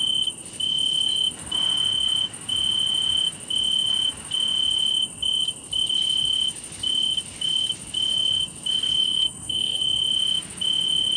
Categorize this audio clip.
Soundscapes > Nature